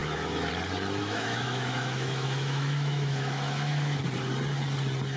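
Off-road vehicle's engine pulling under load at steady high revs as it drives through deep mud ruts, heard from inside the cab.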